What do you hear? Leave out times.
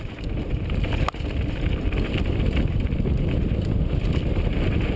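Mountain bike descending a rocky dirt trail at speed: wind on the bike-mounted camera's microphone.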